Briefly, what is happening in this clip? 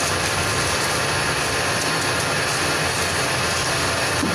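A kitchen knife cutting watermelon flesh into a metal pot.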